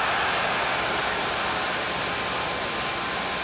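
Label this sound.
crowd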